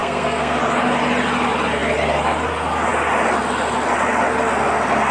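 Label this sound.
engine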